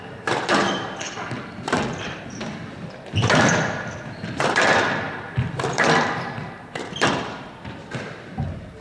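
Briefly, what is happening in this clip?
Squash rally.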